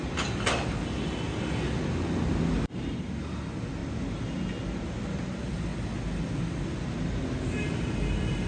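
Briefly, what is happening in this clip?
Steady low rumble of gym background noise.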